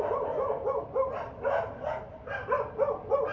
天空格子, Magong City - Dogs barking
In Hostel, Dogs barking
Zoom H2n MS+XY
Magong City, Penghu County, Taiwan, 22 October 2014